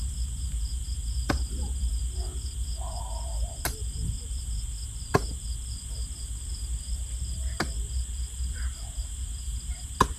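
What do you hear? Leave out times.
Crickets chirping at night: several steady high-pitched trills, one pulsing quickly, over a low rumble on the microphone, with scattered sharp clicks.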